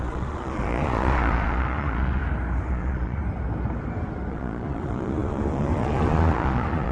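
Street traffic with a steady low rumble. Two vehicles pass by, one about a second in and another about six seconds in, each rising and fading.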